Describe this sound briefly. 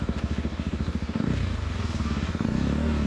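KTM RC 390's single-cylinder engine running under way. Its note rises and falls with the throttle and changes abruptly several times, as the gears are shifted.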